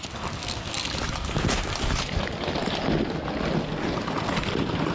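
Wind rushing on the microphone, with a few sharp clicks or knocks, the loudest about one and a half seconds in.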